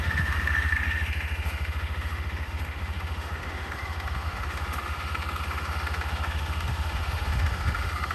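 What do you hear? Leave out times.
Honda Motra's 49 cc four-stroke single-cylinder engine idling steadily.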